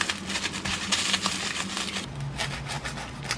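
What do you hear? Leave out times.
Plastic sandwich wrap crinkling and crackling with many sharp clicks as it is pulled tight and folded around a thick stacked sandwich.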